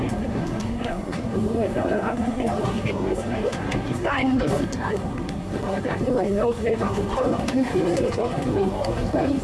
remscheid: theodor-heuss-platz - the city, the country & me: weekly market
weekly market, soundwalk
the city, the country & me: november 9, 2013
Remscheid, Germany, 9 November 2013